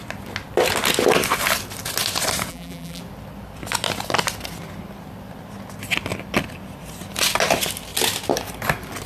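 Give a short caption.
Foil and plastic packaging of a military field ration crinkling as hands rummage through the opened ration bag and handle wrapped bars.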